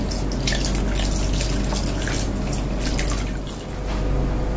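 Water poured from a bottle trickling and splashing onto crumbly chhena (fresh curdled-milk cheese) in a muslin cloth, rinsing out the vinegar's sourness. It dips briefly about three and a half seconds in.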